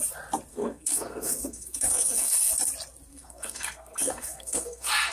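Squid adobo being stirred in a stainless steel pot: irregular wet sloshing of the sauce and scraping and clinking of the utensil against the pot, loudest for about a second from two seconds in.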